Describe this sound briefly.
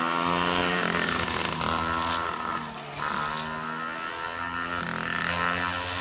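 Yamaha PW50's small two-stroke single-cylinder engine running under a rider, its pitch dropping and climbing back several times as the throttle is eased and opened.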